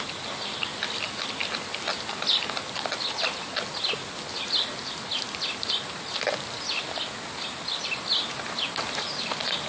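Golden retriever chewing a whole raw rabbit with the fur and skin on: irregular wet crunching and clicking as its teeth work through meat and bone, with a few sharper cracks. A soft rushing noise builds near the end.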